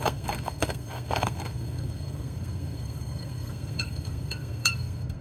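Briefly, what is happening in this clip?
Metal spoon stirring sauce in a ceramic bowl.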